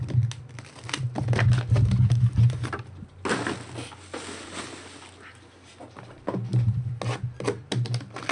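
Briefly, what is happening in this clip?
A Panini Absolute Football trading-card pack being torn open and its wrapper crinkled, among scattered rustles and light knocks of cards and box being handled.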